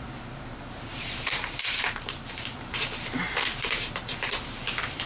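Ready-to-heat rice pouch crinkling in the hands as it is gripped and turned over: a run of sharp, irregular crackles starting a little over half a second in and dying away near the end.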